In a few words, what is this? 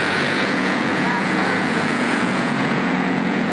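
race car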